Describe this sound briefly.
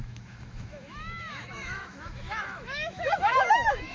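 Players shouting across the field while the referee runs with thudding footfalls on the grass.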